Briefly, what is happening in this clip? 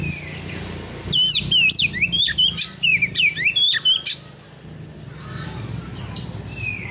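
Oriental magpie-robin singing.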